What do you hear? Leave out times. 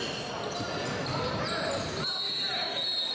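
A basketball bouncing on a hardwood gym floor during play, mixed with the chatter and calls of players and spectators in an echoing gymnasium.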